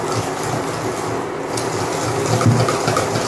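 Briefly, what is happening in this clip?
Wire balloon whisk beating a thick egg and cornflour mixture in a stainless steel bowl.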